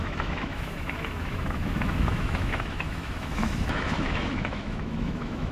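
Wind buffeting the microphone: a steady low rumble with scattered small clicks and ticks.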